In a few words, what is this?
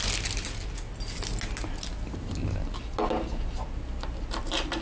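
wristwatch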